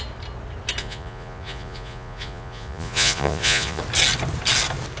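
Hand ratchet running down the caliper mounting nuts onto shimmed studs: a few light metal clicks, then about five quick ratcheting strokes in the second half.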